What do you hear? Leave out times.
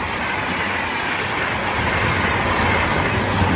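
Indian passenger express train passing close at speed, with a dense rushing rumble of wheels on the rails.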